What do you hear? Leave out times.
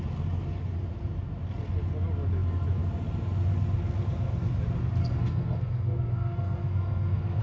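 Toyota Land Cruiser safari vehicle's engine running, heard from inside the cabin as a steady low drone, with faint voices underneath.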